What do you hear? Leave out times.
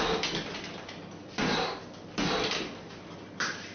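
Boxing gloves punching a hanging heavy bag.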